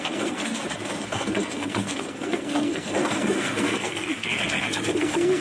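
Gola pigeons cooing in a small loft, several overlapping low coos with scattered light clicks. A brief higher steady note sounds about four and a half seconds in.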